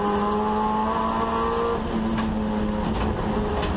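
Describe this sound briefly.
Onboard sound of a turbocharged Honda B18 1.8-litre four-cylinder (BorgWarner EFR 7670 turbo) race engine at speed around a circuit. The pitch climbs through each gear and drops at every upshift.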